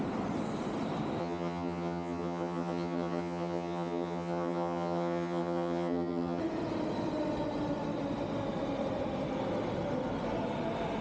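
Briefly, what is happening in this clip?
Metro trains' electric traction motors whining over the steady rumble of the train.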